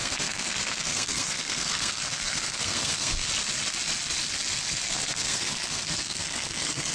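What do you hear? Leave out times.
Batter frying in oil in a pan over a wood fire.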